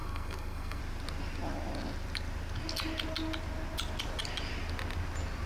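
Kitten chewing wet cat food: a quick run of sharp, wet clicks, about six a second for a second and a half, a little past the middle.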